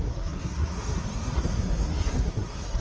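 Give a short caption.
Wind buffeting a motorcycle-mounted action camera's microphone over the steady low rumble of the motorcycle riding in city traffic.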